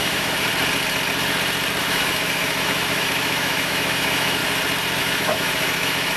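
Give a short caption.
The 22-horsepower V-twin engine of a homemade bandsaw sawmill runs steadily, with no change in speed, while it drives the band blade through a hemlock log.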